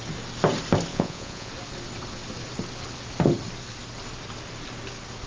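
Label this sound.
knife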